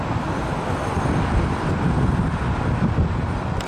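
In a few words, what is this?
fireworks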